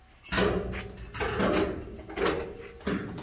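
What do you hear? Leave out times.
Knocks and clatter of metal engine parts being handled inside a steel shipping container loaded with used engines.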